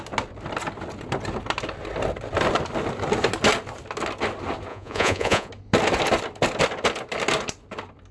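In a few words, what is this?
plastic packaging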